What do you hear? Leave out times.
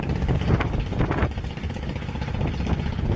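A boat's diesel engine running steadily, with wind on the microphone.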